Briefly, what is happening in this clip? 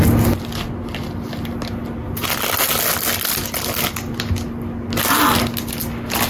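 Kitchen knife striking a cutting board while slicing shishito peppers.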